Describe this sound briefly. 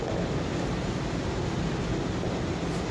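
Steady background room hiss, with a few faint clicks as a framed specimen box is handled on a tray.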